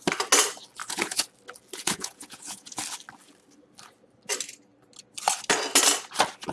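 Plastic shrink wrap being cut and torn off a cardboard trading-card box, crinkling in irregular bursts with the box being handled. The bursts are loudest at the start and again near the end, with a quieter stretch in the middle.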